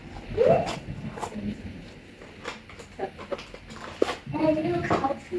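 A small cardboard box being opened and plastic packaging handled: a string of short crinkles and clicks. Brief faint voice sounds come in just before a second in and again a little after four seconds.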